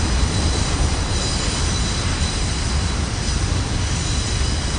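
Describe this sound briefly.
Freight train of auto rack cars rolling past at close range: a steady, loud rumble of steel wheels on the rails.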